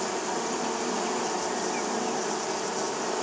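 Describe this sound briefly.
Many honey bees buzzing as they come and go at a hive entrance: a steady, dense hum of wings, with the pitch of passing bees wavering.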